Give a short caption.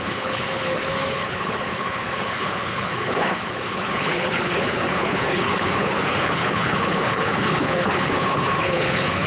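Cat 324E hydraulic excavator working: its diesel engine runs steadily under a wavering high whine.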